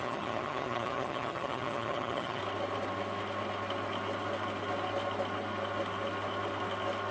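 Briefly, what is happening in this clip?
Metal lathe running steadily while it turns down a nut held in its chuck, with a steady hum and tones.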